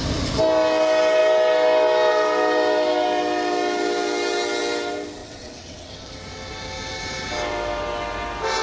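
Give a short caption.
Diesel freight locomotive air horns sounding a series of blasts, mostly long with one or two short, each a chord of several steady notes. Between the blasts comes the low rumble of locomotives and rolling freight cars.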